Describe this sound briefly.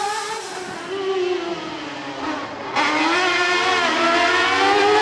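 Small hatchback slalom race car's engine revving hard.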